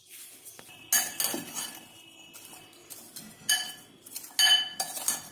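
Metal spoon clinking against a glass bowl while tossing raw potato sticks in a flour-and-spice coating: about five sharp clinks at uneven intervals, each with a brief ring.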